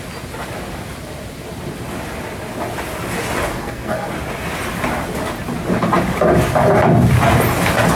Lac de Rillé, Rillé, France - Willow on tin
In a bird hide (observatoire) under a willow tree, the wind was pushing the willow branches across the corrugated tin roof and wooden sides of the hut. The resulting sound is quite irregular and difficult to visualise.
In the background you can also hear some birds squeaking.
Recorded on a zoom H4n internal mics.
5 July 2015, 11:35